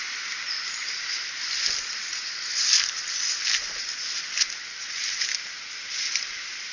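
Footsteps and brushing through dense, leafy undergrowth and ferns, with short crackles and swishes every second or so, over a steady background hiss.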